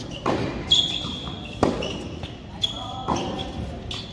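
Tennis rally on an indoor hard court: sharp racket-on-ball hits and ball bounces about once a second, ringing in the hall, with short high squeaks of court shoes between them.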